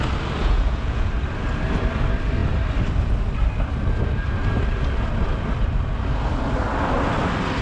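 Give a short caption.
Steady rumble of wind on a bicycle-mounted camera's microphone while riding, with city traffic.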